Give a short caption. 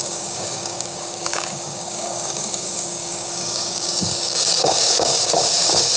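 Diced onions and celery sizzling in butter in a stainless steel pot, sweating over the heat, while a wooden spoon stirs them and knocks against the pot.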